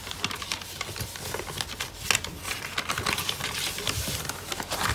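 A sheet of paper being folded and creased by hand: crinkling and rustling, with many short, sharp crackles.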